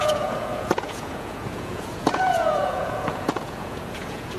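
Tennis rally: rackets striking the ball with sharp pops about once a second. Twice a player lets out a long shriek that falls in pitch as she hits, once at the start and again just after two seconds.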